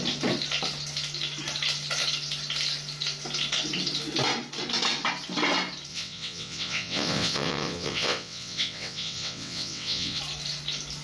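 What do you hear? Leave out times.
Wooden pestle pounding in a small wooden mortar.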